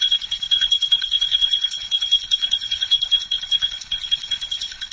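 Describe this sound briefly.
Zenith El Primero 3600 automatic chronograph movement ticking.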